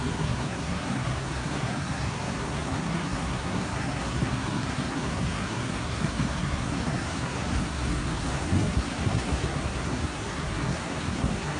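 Heavy floodwater pouring over a reservoir's curved spillway weir: a steady, even rush of falling water.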